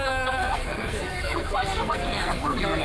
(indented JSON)
{
  "title": "People's Square park, Huangpu District - walking in the park",
  "date": "2013-11-23 16:53:00",
  "description": "walking in the park, Toward the exit of the park, Binaural recording, Zoom H6+ Soundman OKM II",
  "latitude": "31.23",
  "longitude": "121.47",
  "altitude": "11",
  "timezone": "Asia/Shanghai"
}